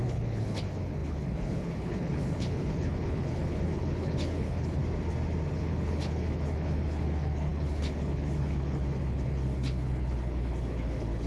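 Steady engine and road drone inside a moving car, with a faint tick about every two seconds.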